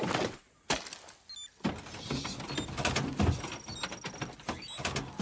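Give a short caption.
Film sound mix.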